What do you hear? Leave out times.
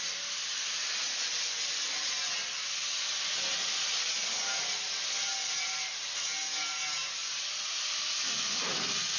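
Handheld grinder with a green abrasive disc sanding the edge of a steel inner wing panel in repeated short passes. The motor's whine wavers in pitch and the level dips between passes.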